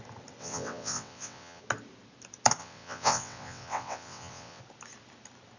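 Typing on a computer keyboard: irregular keystroke clicks, a few of them louder than the rest.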